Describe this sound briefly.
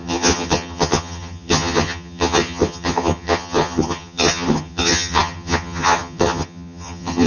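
A pestle crushing a dry, crunchy namkeen mix of sev, peanuts and puffed rice in a steel bowl.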